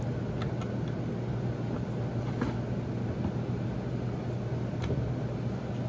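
Steady low mechanical hum, with a few faint light clicks about a half, two and a half and four and a half seconds in.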